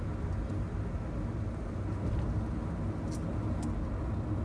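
Car interior road noise while driving: a steady low rumble of the engine and tyres on asphalt, heard from inside the cabin.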